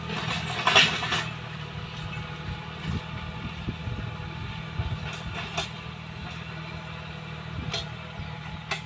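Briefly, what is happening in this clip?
John Deere tractor's diesel engine working steadily under load as it pulls a disc plough through dry ground.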